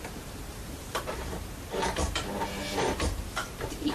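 Domestic sewing machine being stitched slowly by its hand wheel: scattered mechanical clicks and ticks from the needle mechanism and presser foot, busier in the second half, with two soft knocks.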